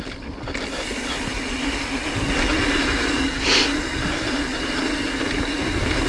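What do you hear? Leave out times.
Mountain bike rolling down a dirt trail: a steady rumble and rattle.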